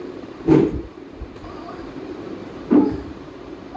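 A red plastic chair knocking and scraping on a hard stone floor as a toddler moves it. There are two short sharp bumps, about two seconds apart: the first about a second in, the second near three seconds.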